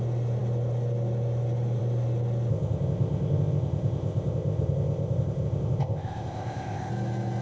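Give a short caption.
Rikon bandsaw running with a steady motor hum while a thick block of wood is fed through the blade.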